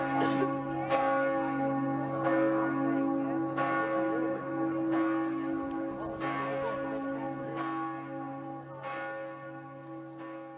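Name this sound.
church bell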